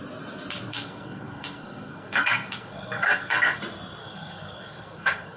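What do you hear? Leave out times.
Steel kitchen utensils and dishes clinking.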